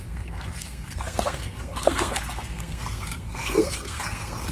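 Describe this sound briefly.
Wet river mud being scooped and slapped by hand at the water's edge.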